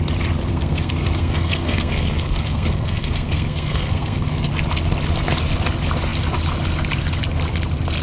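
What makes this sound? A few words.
water splashing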